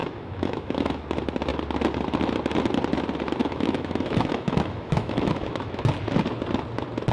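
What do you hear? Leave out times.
Fireworks display: rockets and shells bursting in a dense, continuous run of bangs and crackling, with a few sharper, louder reports scattered through.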